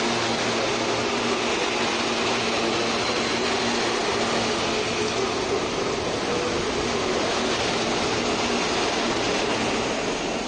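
CPTM electric commuter train moving along the platform: a steady electric hum from its motors and blowers over rolling noise, easing slightly near the end.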